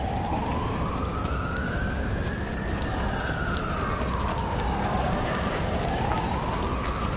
neoscenes: uni quad with ravens